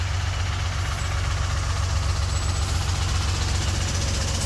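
Heavy tow truck's diesel engine idling close by, a steady low clattering run.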